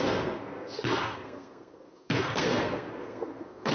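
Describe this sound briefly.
Emperor Fireworks Nuclear Fusion Extreme 25-shot firework cake firing shot after shot.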